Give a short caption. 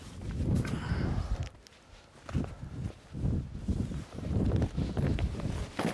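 Bags being shoved and packed onto a car's back seat: irregular thuds, knocks and fabric rustling at an uneven pace.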